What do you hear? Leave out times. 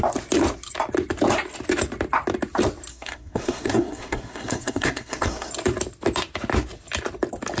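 Cobbler's pincers gripping and pulling heel nails from a leather boot's heel base: a run of irregular sharp metallic clicks and snaps.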